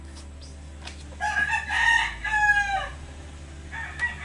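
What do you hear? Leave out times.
Rooster crowing.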